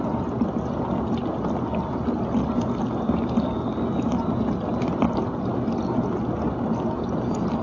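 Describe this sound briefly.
GE dishwasher running mid-cycle: water spraying and sloshing inside the tub, steady, over a constant low hum.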